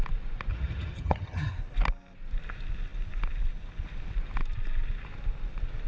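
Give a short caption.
Mountain bike riding down a rough bike-park trail: a steady low rumble of wind and tyres, with frequent sharp clacks and rattles from the bike over the bumps.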